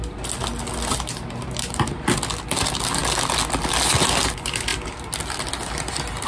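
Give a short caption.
Plastic wrapping of a multi-pack of Nissin instant ramen being handled, crinkling and rustling with scattered clicks and a few sharper taps.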